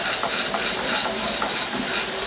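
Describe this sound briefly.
Raw peanuts dry-roasting in a nonstick frying pan, stirred with a wooden spatula.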